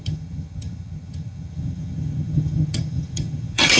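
Scattered faint ticks from a whip finish tool wrapping thread around the head of a fly in a tying vise, over a steady low hum, with a brief louder rustle near the end.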